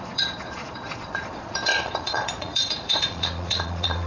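Scattered sharp metal clinks of bolts and hand tools knocking on a Nissan VR38DETT engine as a motor mount is fitted, coming more often in the second half.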